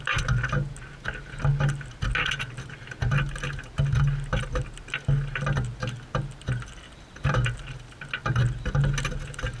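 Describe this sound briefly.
Galahs feeding right beside the camera: a steady run of irregular clicks and taps from beaks cracking seed and knocking on the wooden rail, over a low rumble that comes and goes.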